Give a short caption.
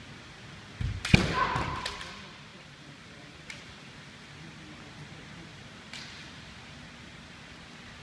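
Kendo sparring: sharp cracks of bamboo shinai strikes and stamping thuds on a wooden floor, each exchange with loud shouted kiai.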